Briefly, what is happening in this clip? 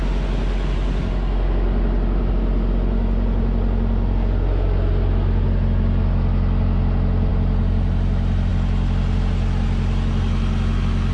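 Semi-truck diesel engine idling steadily with a low, even hum.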